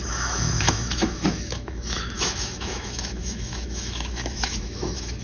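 Pokémon trading cards being handled and slid through the fingers: faint rustling and sliding with a few soft clicks.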